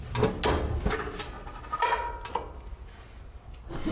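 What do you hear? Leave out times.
Firewood knocking against the firebox of a wood stove and the stove's metal door clunking shut with a short ring, a handful of sharp knocks.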